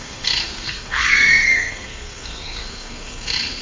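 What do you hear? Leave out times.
Steady high-pitched drone of insects with short bird chirps scattered through it.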